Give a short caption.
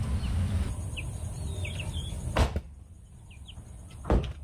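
Axe chopping and splitting firewood logs.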